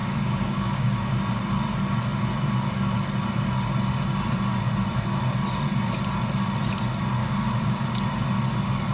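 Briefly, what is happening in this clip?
Steady low machine hum from a running motor or fan, unchanging throughout.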